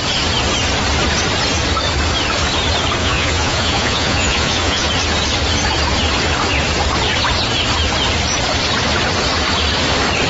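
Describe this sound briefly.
Natural forest ambience: many short bird calls scattered over a steady, faint background hiss.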